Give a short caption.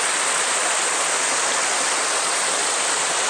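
Running water of a stream, a loud, steady, even rush.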